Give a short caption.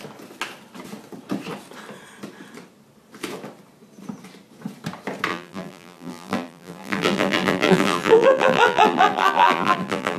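A dachshund attacking a taped cardboard box: cardboard scraping, tearing and knocking on the floor in a string of short knocks and scrapes.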